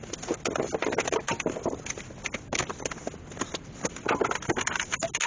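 Workshop clamps being loosened and taken off a glued-up wood blank: an irregular string of sharp clicks, knocks and metal clatter, with a quick run of very sharp clicks about four and a half seconds in.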